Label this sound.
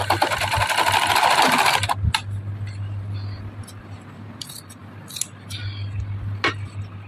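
sewing machine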